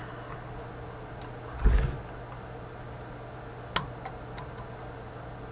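Small clicks and taps of wire leads and hand tools being handled while a new filter capacitor is wired in, with a low knock about one and a half seconds in and a sharp click about three and a half seconds in, over a steady low hum.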